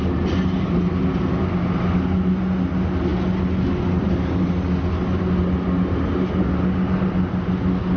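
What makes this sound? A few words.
diesel locomotive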